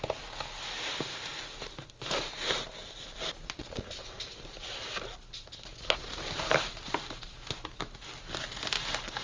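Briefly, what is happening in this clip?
Plastic packaging and a clear vinyl backpack crinkling and rustling as they are handled and unpacked by hand.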